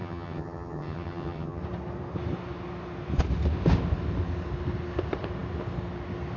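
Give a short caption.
Star mine firework barrage by Nomura Fireworks: aerial shells bursting one after another in quick succession.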